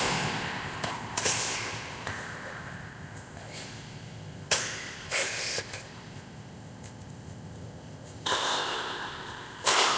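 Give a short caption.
Badminton rally.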